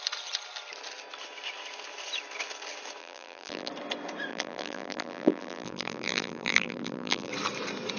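Crinkling plastic snack packaging and snacks dropping into plastic and glass storage containers: a string of small taps, clicks and rustles.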